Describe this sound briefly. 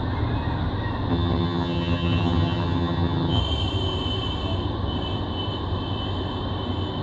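Steady background rumble and hiss.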